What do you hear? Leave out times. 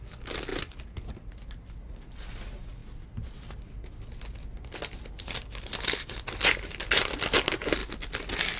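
Donruss Elite football trading cards being flipped through and shuffled by hand, with foil pack wrappers crinkling: an irregular run of rustles and snaps.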